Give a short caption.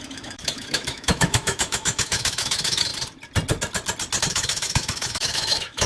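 Power woodworking tool cutting into wood with a rapid rattling clatter, in bouts broken by short pauses.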